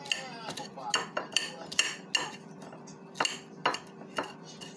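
Kitchen knife chopping an onion on a ceramic plate: about a dozen irregular sharp clicks of the blade striking the plate, with a short pause midway, over a faint steady hum.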